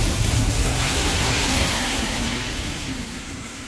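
Road and tyre noise from a moving Proton X70 SUV: a steady rushing hiss over a low rumble that fades away over the last couple of seconds.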